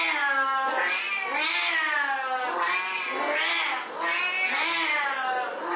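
Siamese cat yowling: long, loud, wavering meows that rise and fall in pitch, one after another at about one a second.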